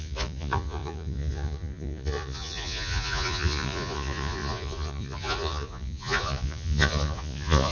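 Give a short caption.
Water running or being poured, with scattered knocks and clicks.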